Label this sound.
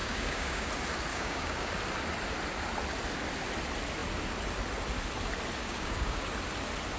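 rushing noise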